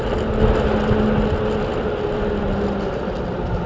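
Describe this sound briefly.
Mototec 600 W electric skateboard rolling on asphalt: a steady motor whine over the low rumble of its airless rubber tyres, the whine slowly falling in pitch as the board slows.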